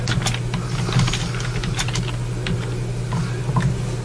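Typing on a computer keyboard: a short run of irregularly spaced key clicks as a couple of words are typed, over a low steady hum.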